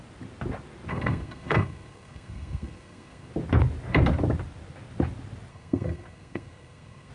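Wooden interior doors of a motorhome being handled: a string of knocks, latch clicks and short scraping slides, loudest about halfway through.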